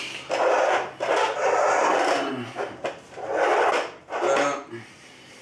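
Rubbing and rustling handling noise in several swells, with a few light knocks, as someone moves around a bathroom scale on a concrete floor.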